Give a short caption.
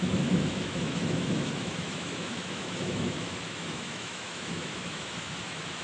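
Heavy rain falling steadily on the leaves of trees and bushes, a dense even hiss.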